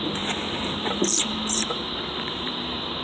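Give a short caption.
Steady outdoor background hiss with a few handling noises: short rustles and a couple of knocks as the phone moves against clothing.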